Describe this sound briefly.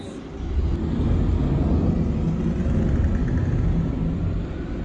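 Storm soundscape played in the ark exhibit.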